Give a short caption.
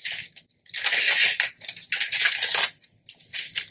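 Butcher paper and sublimation paper rustling and crinkling as they are peeled back from a freshly heat-pressed journal.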